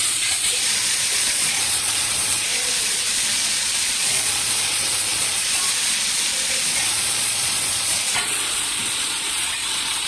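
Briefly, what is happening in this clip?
Vibratory bowl feeders of a hex-key and screw packing machine running. Loose steel parts make a steady, dense metallic rattle as they shake in the bowls, over a low hum.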